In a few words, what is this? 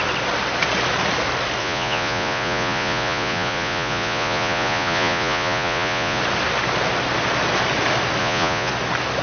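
sea waves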